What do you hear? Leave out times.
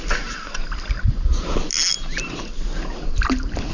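Spinning rod and reel being cast.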